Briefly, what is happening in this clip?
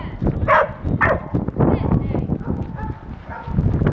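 Dogs barking during play: high-pitched barks and yips in about five quick runs of two to five barks each, with short pauses between the runs.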